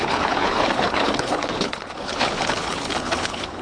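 A camo tarp rustling and crinkling as it is handled and unfolded by hand, a dense run of crackles and crinkles.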